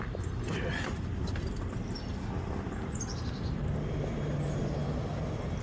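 Clicks and knocks of someone climbing into a golf cart and handling its fittings, over a low steady rumble, with a faint hum for a couple of seconds in the second half.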